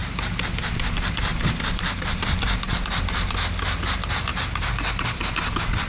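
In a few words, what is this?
scrubbing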